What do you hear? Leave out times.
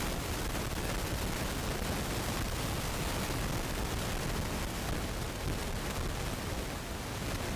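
Rugby players shouting and chanting in a celebration huddle, so close and loud that it comes through as a steady, dense, distorted wall of noise.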